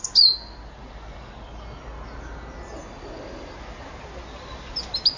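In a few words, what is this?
bird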